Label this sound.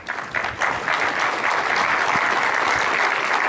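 applause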